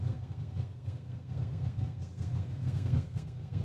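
A low, steady hum or rumble with no distinct events.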